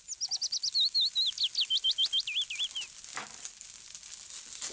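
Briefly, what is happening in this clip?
A metal spatula scraping and knocking against an aluminium wok as fried rice is stir-fried.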